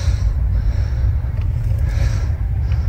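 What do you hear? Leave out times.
Several soft breaths close to the microphone over a steady low rumble.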